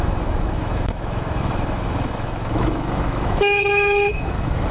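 Steady wind and road rumble of a motorcycle ride heard through a mic inside the helmet, with one short vehicle horn honk, under a second long, about three and a half seconds in.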